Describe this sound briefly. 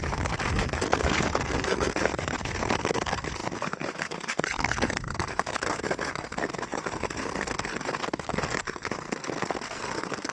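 Nordic skate blades scraping across snow-dusted natural lake ice: a continuous crackling scrape.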